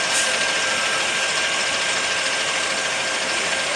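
Double-decker tour bus engine running steadily close by: a loud, even drone with a thin steady high whine through it.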